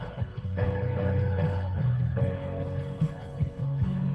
Forgetful Busker, Bethesda Fountain, Central Park, New York, USA - Busker
At The Bethesda Fountain while we munch our lunch this busker seems oblivious that his microphone is unplugged. The crowd don't mind and help him out.
MixPre 3 with 2 x Beyer Lavaliers.
United States